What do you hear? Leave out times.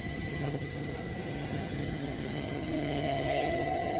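A c2c Class 357 Electrostar electric multiple unit accelerating past along the platform: a dense rumble of wheels on rail, with a whine from its traction motors that rises steadily in pitch as it gathers speed.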